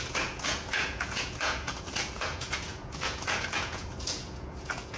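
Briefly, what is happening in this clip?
A deck of cards being shuffled by hand.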